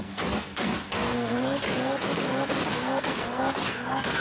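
Car engine stuttering hard at launch, cutting out and catching again about three times a second with a sharp crack at each cut, a 'łububub' sound, while the tyres spin.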